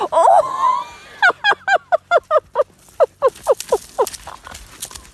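Baby rhino calling: a louder squeal about half a second in, then a run of short, high squeaky calls, about four a second, each falling in pitch.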